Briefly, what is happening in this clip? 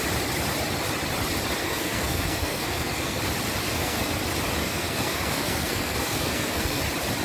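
Waterfall at close range: a loud, steady rush of falling water that holds without a break.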